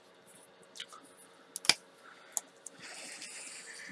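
A Spectrum Noir alcohol marker: its cap pulled off with one sharp click about two seconds in, then its nib rubbing faintly on paper from about three seconds as colouring begins.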